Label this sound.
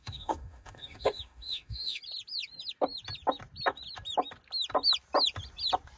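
chicks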